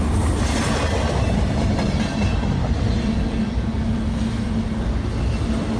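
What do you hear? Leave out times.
A double-stack intermodal freight train's loaded container well cars rolling past: a steady rumble of steel wheels on the rails, with clickety-clack from the wheels.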